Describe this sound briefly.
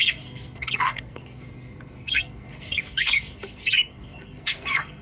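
Budgerigars chirping and squawking in short, scattered calls.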